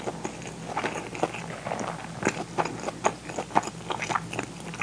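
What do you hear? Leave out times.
Close-miked chewing and mouth sounds of a person eating plain white rice and pickled plum (umeboshi), with many short clicks and a faint steady hum under it.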